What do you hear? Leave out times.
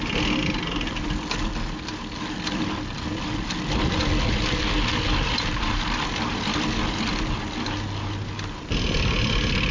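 Mountain bike riding along a dirt trail: a steady rumble of tyres and wind buffeting the microphone, with scattered knocks and rattles from the bike.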